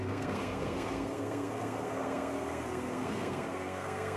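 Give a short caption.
Maserati GranTurismo MC GT4 race car's V8, heard from inside the cockpit while lapping: the engine note climbs and falls again and again as it accelerates through the gears and shifts.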